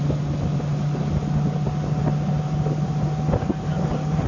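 Motorboat engine running at a steady drone under way, with wind rushing over the microphone and water noise; the drone drops out briefly near the end.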